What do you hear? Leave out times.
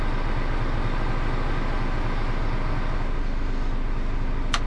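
Scania truck's diesel engine running, a steady low drone.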